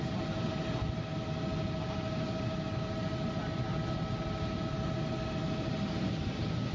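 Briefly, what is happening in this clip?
Helicopter in flight heard from inside the cabin: a loud, steady engine and rotor drone with a constant high whine over it.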